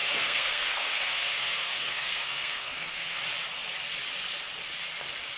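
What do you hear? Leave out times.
Chopped garlic, ginger, curry leaves and green chillies sizzling steadily in hot coconut oil in a pan.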